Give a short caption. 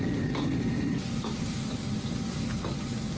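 Stir-frying in a wok over a gas wok burner: food sizzling and a metal ladle scraping and knocking against the wok, over the steady noise of the burner flame.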